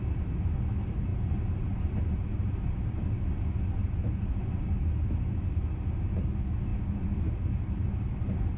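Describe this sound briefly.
Steady low running rumble of an NS Intercity train heard from inside the driver's cab as it runs along the track, with a few faint clicks now and then.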